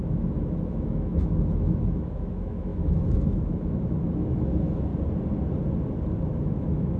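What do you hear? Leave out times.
Steady low rumble of a car's engine and tyres on the road, heard from inside the cabin while driving.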